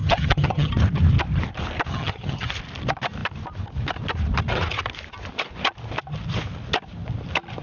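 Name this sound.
ice chopping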